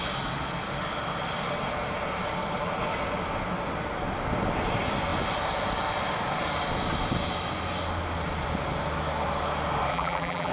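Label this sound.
helicopter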